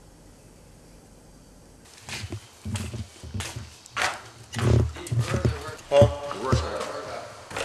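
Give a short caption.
Basketballs bouncing on a hardwood gym floor.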